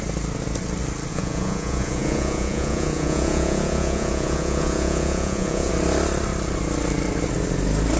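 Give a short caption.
Trials motorcycle engines running as they ride a rough trail, the pitch rising and falling over and over with the throttle.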